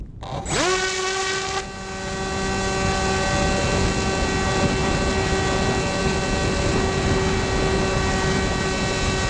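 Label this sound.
RC airplane motor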